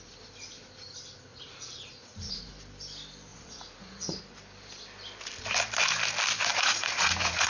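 Hand-turned pepper mill grinding black peppercorns: a fast, crackling rattle that starts about five and a half seconds in and carries on. Faint birds chirp before it.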